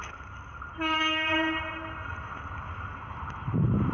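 Horn of an approaching Indian Railways electric locomotive: one steady single-tone blast of just over a second, starting about a second in. A short, loud, low rumble comes near the end.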